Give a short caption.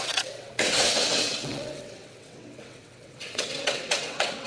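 Gas-blowback airsoft gunfire with BBs smacking plywood barriers.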